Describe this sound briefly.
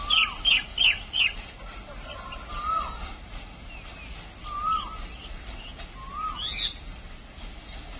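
Birds calling.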